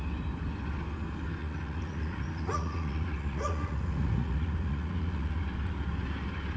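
A dog barks twice, about a second apart, over a steady low rumble.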